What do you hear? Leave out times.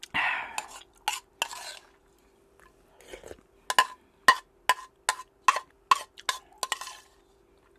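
A spoon clinking and scraping against a ceramic bowl and plate during a meal of rice, with chewing between.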